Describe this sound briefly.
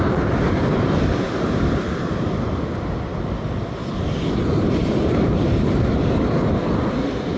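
Wind buffeting the microphone over breaking surf.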